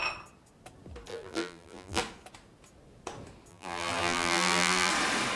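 Countertop blender running for about two seconds, blending pancake batter, then winding down. Before it, a few clicks and knocks as the plastic lid is fitted onto the jar.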